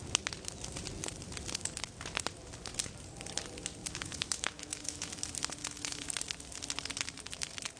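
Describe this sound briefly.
A grass-and-forb fire crackling and popping through dry standing goldenrod and prairie grasses during a prescribed burn. The quick, irregular snaps go on without a break over a steady low rush.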